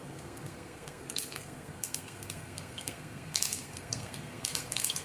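Mustard seeds spluttering in hot oil: scattered sharp pops over a faint sizzle, coming thicker and faster from about one and a half seconds in. The popping is the sign that the tempering is ready for the curry leaves.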